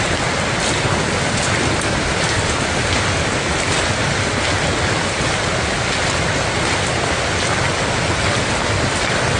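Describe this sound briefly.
Steady rain falling, with scattered drops tapping on nearby surfaces.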